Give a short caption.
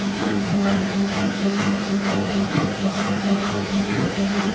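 Whirlpool front-loading washing machine running with a steady hum.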